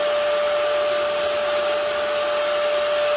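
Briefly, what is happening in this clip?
Electric paint sprayer running steadily, its hose-fed turbine blowing air to the spray gun as paint is sprayed, with a constant whine.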